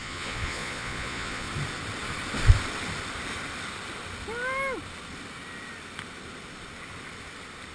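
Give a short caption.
Rushing whitewater of a big-water river rapid, heard from a kayak and growing louder as the boat runs into the waves.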